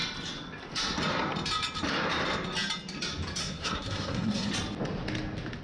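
Steel barn gates and headlock bars clanking and rattling: a run of knocks and clatters, busiest a second or two in.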